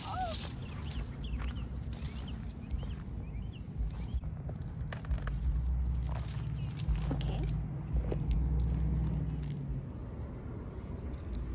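Red-handled pruning shears snipping and crunching through a dried sunflower stalk in a few scattered clicks, over a steady low rumble of wind on the microphone that is strongest in the middle.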